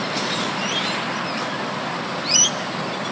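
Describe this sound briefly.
Outdoor park ambience: a steady rushing background with birds chirping and trilling over and over.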